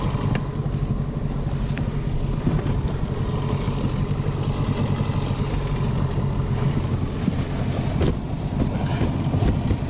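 Tohatsu 9.8 outboard motor running steadily at a constant speed during its break-in. A couple of short knocks sound near the end.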